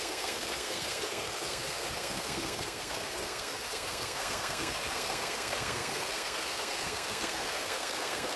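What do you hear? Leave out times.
Waterfall spilling and spraying down a steep rock face: a steady rush of falling, splashing water.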